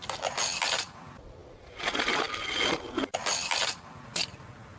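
Hard toy vehicles clattering and clicking as they are handled and set down on a toy ramp: three short bursts of rattling, then a single click near the end.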